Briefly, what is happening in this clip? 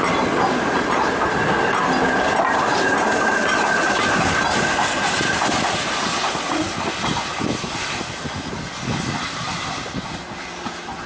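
Passenger coaches and the A1 Pacific steam locomotive 'Tornado' rolling past, their wheels clicking and thumping over rail joints and pointwork.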